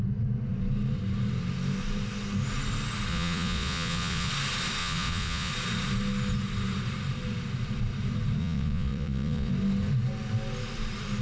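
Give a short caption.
2015 Subaru WRX STI's turbocharged 2.5-litre flat-four engine running hard through an autocross run, with a continuous low drone and rushing road and wind noise.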